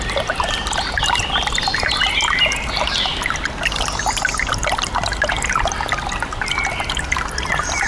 Poznan, Rusalka lake - Bogdanka brook
gentle rustle of Bogdanka brook flowing over stones, pebbles, sticks and leaves.